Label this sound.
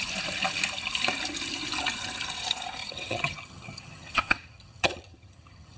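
liquid pouring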